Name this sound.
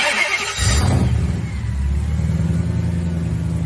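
car engine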